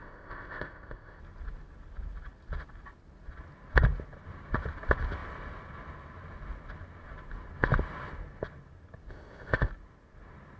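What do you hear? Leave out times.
Mountain bike riding fast down a dirt trail: a steady rush of tyres rolling over dirt, with sharp knocks and rattles from the bike hitting bumps and roots.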